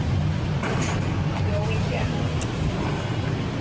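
Otis scenic elevator car humming steadily, with a few sharp clicks as the doors open. The hum falls away near the end as the car is left, and faint voices sound in the background.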